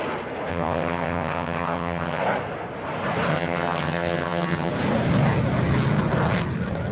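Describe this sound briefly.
Fighter jet flying a display pass, a loud steady rush of jet-engine noise with crackle through it.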